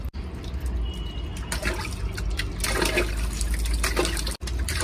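Tap water running into a bunch of self-sealing water balloons as they fill, with water splashing and dripping into a plastic bucket below.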